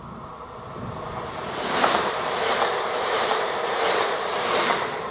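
Alstom ETR 104 'Pop' electric multiple unit passing by. The rushing wheel-and-rail noise swells, beats regularly as the wheelsets go by, then fades away near the end.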